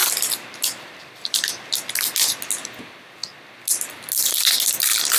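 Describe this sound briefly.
Baseball card pack wrappers being torn open and crinkled by hand, in four bouts of crackling, with a few light clicks and taps before the first.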